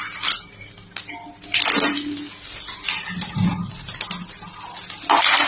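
Raw potato sticks being dropped and pressed by hand into a steel pot of hot water: faint sloshing and light clatter, with two sharper splashes about one and a half seconds in and about five seconds in.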